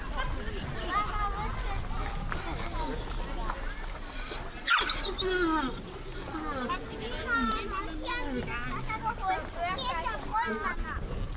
lindlar, bergisches freilichtmuseum, visitors
ambience of visitors, here mostly families on a sunday, walking around in the traditional farm yard of the museum
soundmap nrw - social ambiences and topographic field recordings